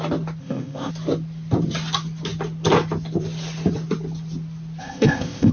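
Scattered light knocks and rustles of things being handled and moved on a wooden tabletop, with two sharper knocks near the end, over a steady low hum.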